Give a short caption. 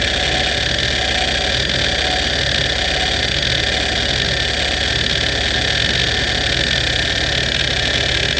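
NEC D3724 single-platter hard drive running hdmotion: the spindle whines steadily while the heads seek back and forth in a rapid, shifting pattern of rough chattering.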